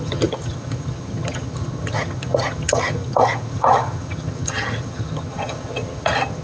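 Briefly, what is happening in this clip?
A spoon scraping and knocking against the pan of an electric skillet while food is scooped out.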